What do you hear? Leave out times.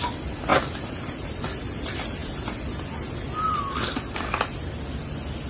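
Tropical forest birds calling.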